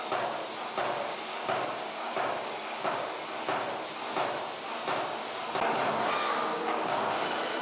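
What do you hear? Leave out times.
Finnpower F5-25 SB CNC turret punch press punching sheet metal.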